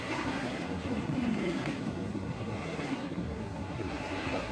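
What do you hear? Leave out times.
A long string of autorack freight cars rolling past at close range.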